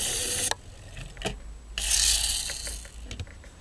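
Geared friction motor of a toy Ferrari 360 Spider model car whirring: a short burst as the car is rolled backward, then a second whirr from about two seconds in that fades away as the car runs on by itself.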